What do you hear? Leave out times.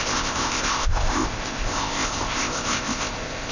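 Pencil shading on paper: quick back-and-forth scratching strokes, stopping briefly a few times.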